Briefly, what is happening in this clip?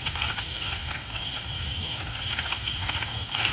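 Night insects, crickets among them, chirring in a faint, dense chorus of rapid high pulses over a steady low rumble.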